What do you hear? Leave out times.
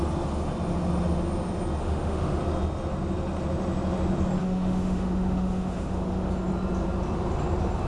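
A MAZ-107 city bus under way, heard from inside the cabin.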